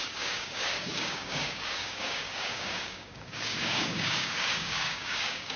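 A cloth wiped back and forth over shiny red cinema seat backs, in quick rhythmic rubbing strokes of about three a second, with a short pause about halfway through.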